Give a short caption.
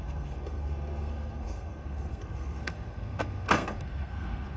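Hard plastic knocks and clicks from a removed car dashboard being handled and its parts pulled, scattered over a steady low rumble.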